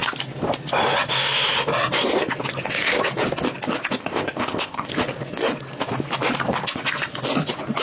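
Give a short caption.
Close-miked eating sounds: chewing and mouth smacking, a dense irregular run of wet clicks and smacks.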